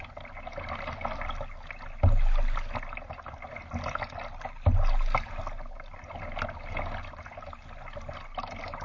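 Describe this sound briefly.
Water trickling and splashing along a kayak hull as it is paddled, heard muffled through a GoPro's housing.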